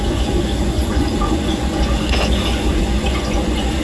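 Steady trickling of water circulating in a running saltwater reef aquarium, with a low hum underneath.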